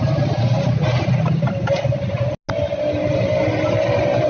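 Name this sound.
motorcycle engine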